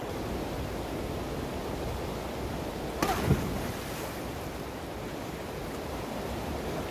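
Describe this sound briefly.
Steady rushing of a small mountain river cascading into a rock pool.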